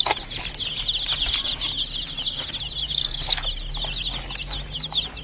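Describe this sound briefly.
Many young chicks peeping continuously in a dense, high chorus, with a hen clucking now and then.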